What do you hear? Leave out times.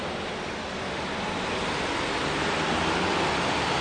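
Road traffic on a busy city street: cars and other motor vehicles passing.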